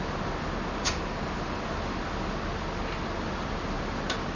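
Garden tractor's Kohler single-cylinder engine running steadily, with two sharp clicks, about a second in and near the end. It seems not to be pulling fuel through the carburettor's main jet, which the owner puts down to the carburettor not having been cleaned out.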